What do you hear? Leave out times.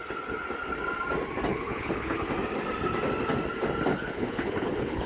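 R179 subway train running past on the next track: a dense rumble and clatter of steel wheels on the rails.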